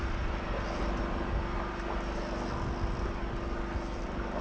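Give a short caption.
Engine running steadily on a fishing boat at sea: a constant low drone with a steady hum.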